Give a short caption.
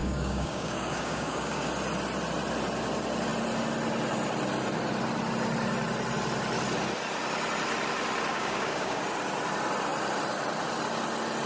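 Mercedes OM926LA 7.2-litre six-cylinder diesel of an Atlas Copco XAHS416MD portable screw air compressor running steadily, a dense mechanical noise with a low hum.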